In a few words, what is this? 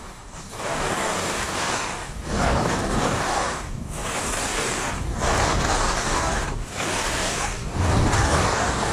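skiing on snow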